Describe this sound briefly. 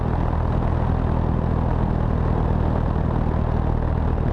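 Light single-engine airplane's piston engine and propeller droning steadily under heavy wind rush on an externally mounted camera, as the plane lands and rolls out along the runway.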